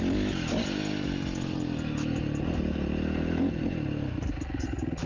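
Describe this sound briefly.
Four-stroke Honda CRF250 dirt bike engine heard on board while being ridden, its pitch rising and falling over and over as the throttle is opened and closed.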